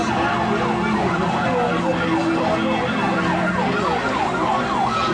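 Emergency-vehicle siren in a fast yelp, its pitch sweeping up and down several times a second, over a steady low drone.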